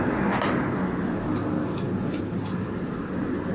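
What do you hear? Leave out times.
Silicone pastry brush dabbing milk onto shaped dough rolls on a metal baking tray, with a few light clicks and taps as it touches the tray.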